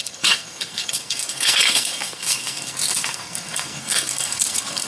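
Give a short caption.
Metal kick scooter landing hard on concrete after a drop off a low brick ledge: one sharp clatter.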